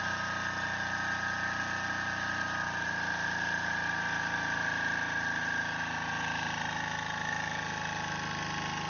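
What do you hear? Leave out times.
Acme single-cylinder diesel engine on a 6000-watt generator running steadily, its pitch shifting in small steps a few times. The engine runs smoothly, its stuck injector nozzle now fixed.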